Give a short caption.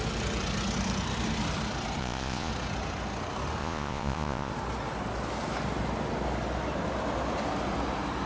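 Road traffic going by, including heavy trucks.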